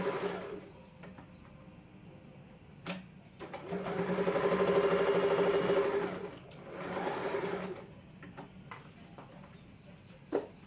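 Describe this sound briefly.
Electric sewing machine stitching in four runs, each speeding up as it starts, with short pauses between them and a sharp click or two in the gaps. It is sewing a seam across layered cotton fabric folded around a cord.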